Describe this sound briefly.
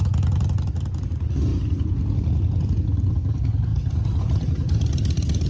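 Motorcycle engine idling: a steady, loud low rumble of rapid, even firing pulses.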